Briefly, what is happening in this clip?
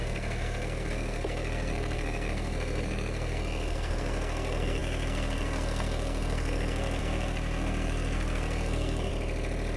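John Deere subcompact tractor's diesel engine idling steadily, with a whine that rises and falls several times as the hydraulic three-point hitch is raised and lowered.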